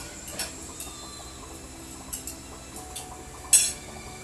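Cutlery clinking against plates: a few light clicks, and one louder, sharper clink about three quarters of the way through.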